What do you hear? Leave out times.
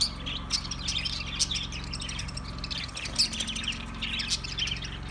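A flock of budgerigars chattering continuously, many short chirps and squawks overlapping, over a steady low hum.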